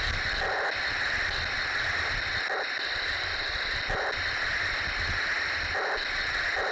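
Taigen Tiger 1 metal-version RC tank driving, heard close up from a camera on its hull: a loud, steady mechanical whine and rattle from its drive motors, gearboxes and tracks, with a low rumble that comes and goes.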